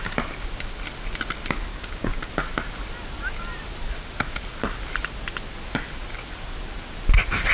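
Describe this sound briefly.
Paintball markers firing across the field.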